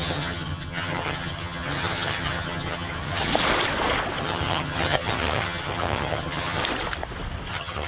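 Water rushing past a rowing boat, with heavy wind buffeting the microphone and a few sharp knocks.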